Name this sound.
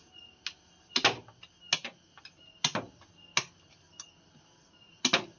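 machete chopping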